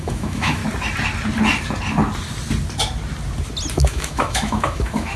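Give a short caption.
Small Maltese puppies whimpering and squeaking faintly.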